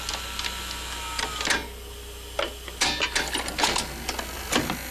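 VHS video cassette recorder's tape mechanism clicking and clunking, with a faint whine that dies away early and a steady hum underneath, as the deck stops the tape.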